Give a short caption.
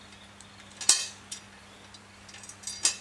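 Small metal hardware clinking and clicking in scattered bursts as stainless steel bolts, brass washers and aluminium spacers are handled and fitted by hand.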